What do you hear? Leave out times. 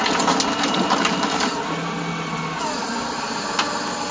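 Tow truck's hydraulics running with a steady hum.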